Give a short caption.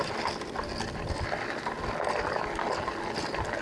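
Bicycle tyres rolling over a loose gravel road, with a steady crunching and irregular small knocks and rattles from the bike.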